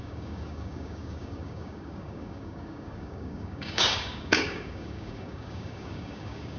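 Golf swing at a driving range: a short rushing swish, then about half a second later a single sharp click as the club strikes the ball off the hitting mat.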